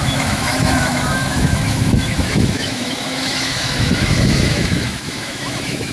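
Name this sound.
car engine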